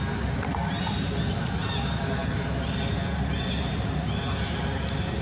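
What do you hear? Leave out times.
Steady high-pitched insect drone from a forest chorus, with a few sharp clicks.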